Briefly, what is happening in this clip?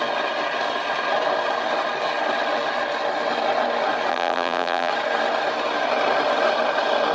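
Walmart Mainstays single-serve K-Cup coffee maker running while it heats water for a brew.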